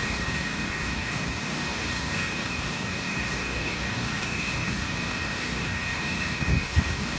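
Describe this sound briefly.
Automatic hot-air roofing welder running as it heat-welds a TPO membrane seam: a steady blower hiss with two constant high-pitched whines over a low hum.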